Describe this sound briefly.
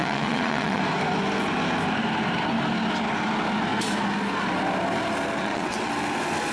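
Several demo race cars' engines running together around an oval track in a steady loud din.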